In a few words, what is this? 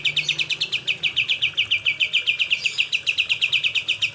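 bulbul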